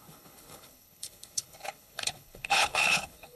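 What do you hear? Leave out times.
Scattered clicks and rustling of hands working wires into the exhaust fan's sheet-metal wiring box.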